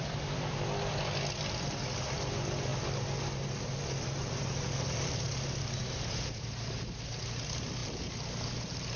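Airboat's engine and air propeller running steadily as the boat takes off.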